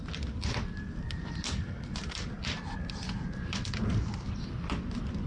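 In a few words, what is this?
rooster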